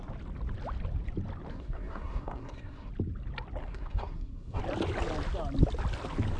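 Sea water splashing and lapping against an open canoe as it is paddled, with wind rumble on the microphone. The splashing gets brighter and busier about four and a half seconds in.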